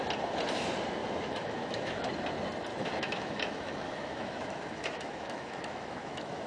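Vintage tram rolling past on street track: a steady rumble of steel wheels on rail with scattered clacks, slowly fading as it moves away.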